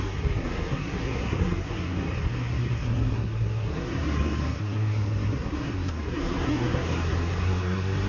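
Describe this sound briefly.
Yamaha motorcycle's engine heard from the rider's seat while riding on the open road, its pitch rising and falling repeatedly with the throttle and gears, over steady wind rush on the microphone.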